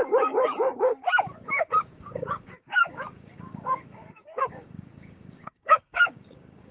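Young dogs yipping, whining and barking in excited greeting. There is a quick run of high yelps in the first second, then scattered whimpers and short barks, with two loud sharp barks about six seconds in.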